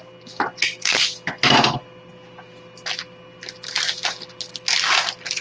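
A sharp click at the start, then bursts of crinkling and tearing: a small cardboard trading-card box being opened and the foil wrapper of the pack inside torn open.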